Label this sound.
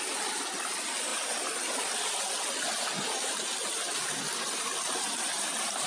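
stream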